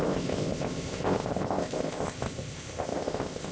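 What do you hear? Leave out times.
Passenger train running away down the track, its wheels rumbling and clattering on the rails.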